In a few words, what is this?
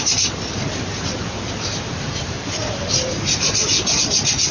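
paintbrush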